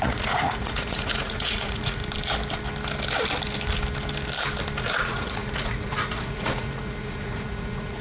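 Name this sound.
card pack wrapper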